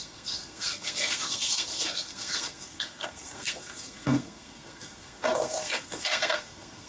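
Sheets of scrapbook paper being handled on a scoring board: soft rustles and scrapes, a short knock about four seconds in, then a brief cluster of crisp paper rustles and taps.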